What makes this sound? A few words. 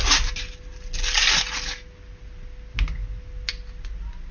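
chocolate wrapper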